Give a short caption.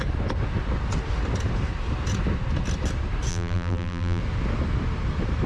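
Steady low rumbling noise of the kind wind makes buffeting a microphone.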